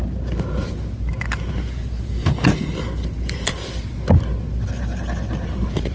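A felt-tip marker scratches faintly on paper as it draws. Three sharp clicks or taps come about halfway through.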